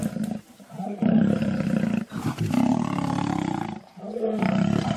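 Lions roaring and snarling in a fight, in four loud bouts with short breaks between.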